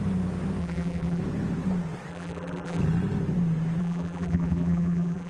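Off-road 4x4 competition vehicle's engine revving hard as it climbs a steep muddy bank. The engine note dips about one and a half seconds in, then comes back up and holds.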